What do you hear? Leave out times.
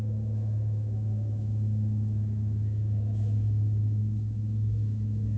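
A steady low drone: one deep tone with a fainter tone an octave above it, held without change.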